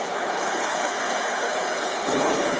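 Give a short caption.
Small battery-powered electric motor spinning the fan of a homemade model hovercraft, running steadily with the rush of blown air.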